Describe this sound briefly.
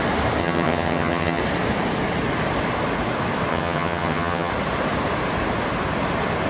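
River water rushing steadily over shallow rocky riffles, an even rushing sound.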